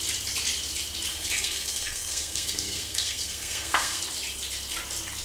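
Water splashing and dripping on a wet tiled floor under flip-flop footsteps, over a steady low hum. There is one sharp knock about four seconds in.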